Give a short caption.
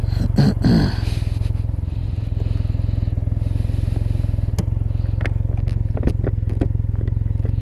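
Can-Am Ryker 900's three-cylinder engine idling steadily at a standstill. Over it come scattered clicks and knocks and soft rubbing close to the microphone as a cloth is worked over the machine.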